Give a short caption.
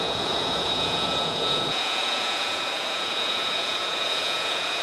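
F-35A's single Pratt & Whitney F135 turbofan running at low taxi power: a steady high-pitched whine of several held tones over a rushing noise.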